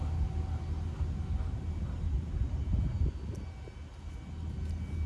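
Steady low rumble with a faint steady hum above it, dipping briefly about three and a half seconds in.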